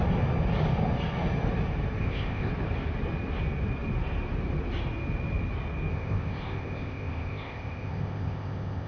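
Moskva-2020 metro train heard from inside the car as it slows into a station: a steady low rumble that fades as the train loses speed, with a thin high squeal held for several seconds through the middle.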